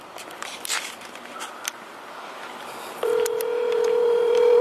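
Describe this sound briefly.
Telephone ringback tone heard through a phone's speaker.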